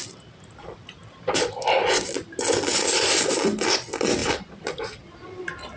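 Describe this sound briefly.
Close-up eating sounds: chewing and smacking on spicy instant noodles and chicken.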